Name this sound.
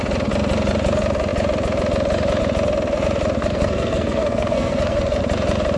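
dirt bike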